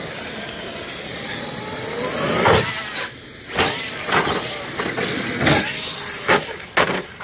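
Traxxas RC monster truck accelerating toward a ramp with a rising motor whine, then a loud thud about two and a half seconds in as it hits the ramp. Several sharp thumps follow as it lands and tumbles, its body coming off.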